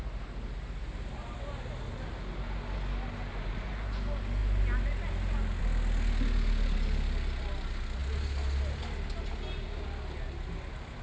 Walking through the traditional market, Traffic Sound
Binaural recordings, Sony PCM D50
8 July 2015, 07:01